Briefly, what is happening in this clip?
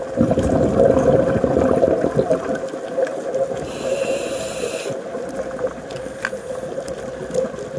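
Scuba diver breathing through a regulator.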